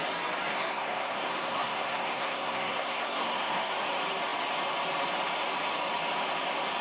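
Handheld MAPP gas blowtorch burning with a loud, steady hiss while it heats a small metal part for brazing.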